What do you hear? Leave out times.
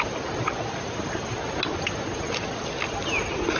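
A swarm of honey bees buzzing steadily at a wild comb nest dug out of the ground.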